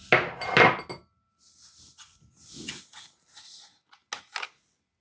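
Kitchen dishes and utensils being handled: two loud knocks about half a second and half a second in as a spatula and a small ceramic dish hit the mixing bowl and counter, then softer scrapes and clinks. Near the end come two sharp clicks as the plastic cap of a carton is opened.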